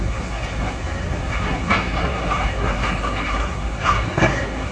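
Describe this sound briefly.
Demolition-site and street noise.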